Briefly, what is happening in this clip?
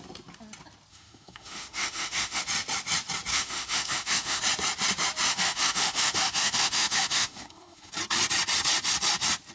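Produce being grated by hand on a grater.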